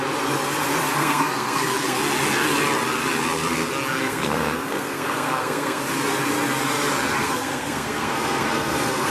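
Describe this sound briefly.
A pack of winged outlaw karts racing on a dirt oval, their small engines running hard and rising and falling in pitch as they go through the turns.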